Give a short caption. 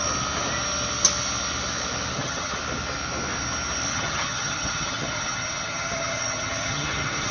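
Southern Railway 2-8-2 steam locomotive 4501 standing under steam on a slowly turning turntable: a steady hiss and hum with a high constant whine.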